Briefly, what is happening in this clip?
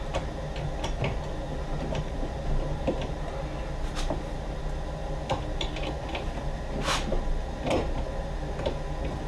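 Irregular light clicks and taps of hand-tool work on a BMW E53 X5's lower tailgate hinge and spring mount.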